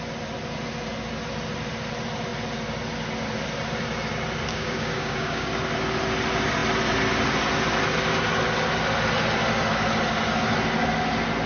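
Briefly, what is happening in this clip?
Diesel locomotive of a 15-inch-gauge miniature railway, hauling a train of coaches towards the listener. Its engine runs steadily and grows louder as it nears.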